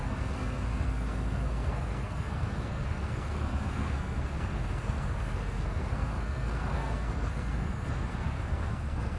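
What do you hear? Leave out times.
BMW E34 sedan cruising at highway speed, heard from inside the cabin: a steady rush of tyre and wind noise over the engine's low drone.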